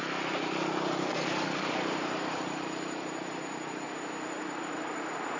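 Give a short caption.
An engine passing by.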